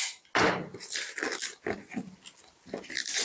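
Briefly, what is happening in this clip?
Plastic shrink wrap on a phone box being slit with a utility knife and torn off by hand: a run of irregular crinkling and tearing noises.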